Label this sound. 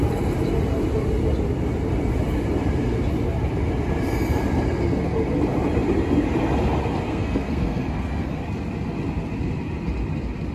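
train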